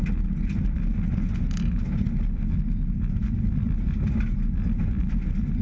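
Mitsubishi Lancer Evolution VI rally car heard from inside the cabin at speed on gravel: its turbocharged 2.0-litre four-cylinder engine running steadily, mixed with tyre and gravel noise, with a few faint ticks of stones.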